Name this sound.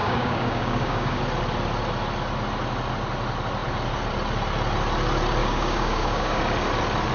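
truck engine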